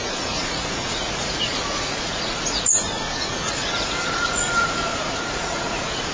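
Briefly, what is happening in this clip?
Songbirds calling over a steady outdoor hiss.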